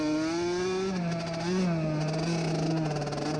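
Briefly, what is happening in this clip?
Dirt bike engine ridden hard.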